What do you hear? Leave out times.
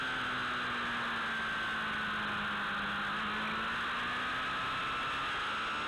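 Motorcycle engine running at speed under heavy wind rush on the microphone.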